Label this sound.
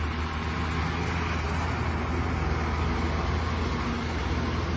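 truck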